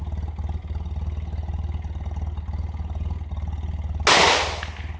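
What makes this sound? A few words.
handgun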